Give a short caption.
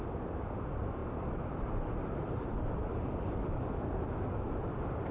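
Steady low rumble of wind across open sand dunes, with no distinct events.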